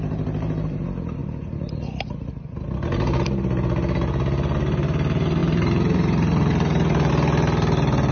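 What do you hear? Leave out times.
Engine of a homemade four-wheel-drive jerico ('girico') working hard as it pulls a load of passengers up a muddy track.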